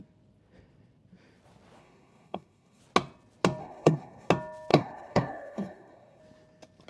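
Hammer tapping a stick of wood held against a boat propeller to shock it loose from the shaft while a hydraulic puller holds it under tension. After a couple of light knocks, six sharp blows come about two a second, and a metallic ringing carries on between them and fades after the last.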